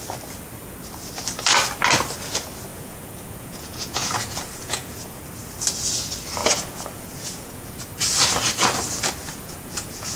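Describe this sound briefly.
Paper handling: journal pages being turned and paper journaling cards slid in and out of pockets, giving scattered soft rustles and taps.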